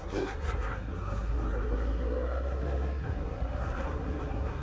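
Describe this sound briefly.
Kawasaki ZX12R's inline-four engine running as the bike rides off at low speed, the revs climbing and dropping several times.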